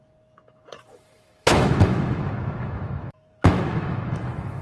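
Two mortar shots about two seconds apart, each a sharp blast followed by a fading rumble that cuts off abruptly.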